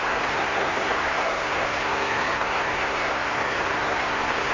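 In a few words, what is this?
audience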